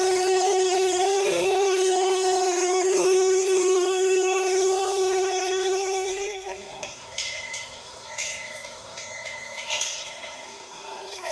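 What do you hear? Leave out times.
Hydraulic press's one-minute timer alarm sounding as a steady buzzing tone, signalling that the pressing time is finished.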